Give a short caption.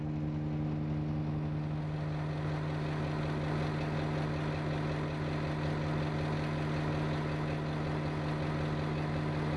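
Diesel railway engine idling steadily, with a constant low hum.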